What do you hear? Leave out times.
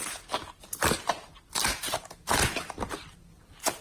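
Fingers squeezing and pulling soft, sticky modelling clay, making an irregular run of crackles, pops and sticky snaps.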